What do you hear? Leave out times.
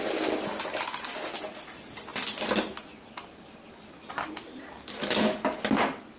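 Plastic headphones and their cables being handled on a wooden tabletop: irregular knocks, clicks and rustling as they are picked up, untangled and set down.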